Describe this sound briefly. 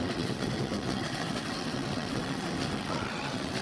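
Steam traction engines running as they haul a heavy load along a road, with cars passing close by.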